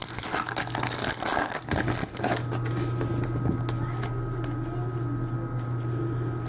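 Trading card pack wrapper being torn open and crinkled by hand for the first two seconds or so, then quieter handling of the cards.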